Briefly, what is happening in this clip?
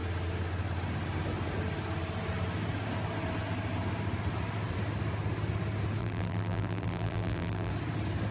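Heavy-haul truck diesel engines running steadily.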